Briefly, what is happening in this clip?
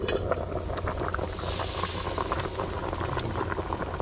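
Wood fire burning under a lidded aluminium pot, with a crackling, hissing noise over a steady low rumble.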